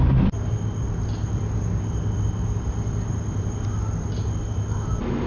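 Night insects trilling, a steady high-pitched continuous tone. For the first half-second a louder low rumble of car traffic plays, then it cuts off abruptly.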